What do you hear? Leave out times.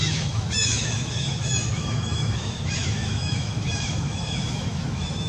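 Infant pig-tailed macaque squealing.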